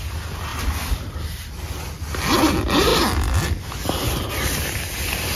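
Tent door zipper being pulled open, with a louder, longer pull about two and a half seconds in.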